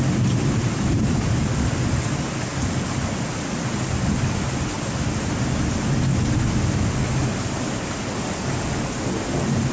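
Rain falling steadily while thunder rumbles low, swelling and fading a few times.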